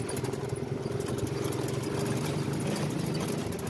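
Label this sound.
motorcycle engine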